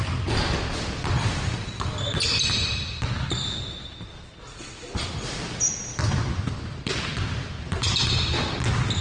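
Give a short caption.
Basketball workout on a hardwood gym court: the ball bouncing and hitting the rim and backboard, with sneakers squeaking, echoing in the hall.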